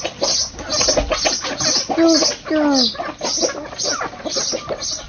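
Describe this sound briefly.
Chickens clucking.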